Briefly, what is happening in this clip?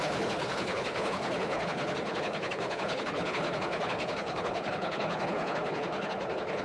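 Three-cylinder Bulleid Pacific steam locomotive, Rebuilt Battle of Britain class, running past at close range with its coaches. The passing train is loud and dense.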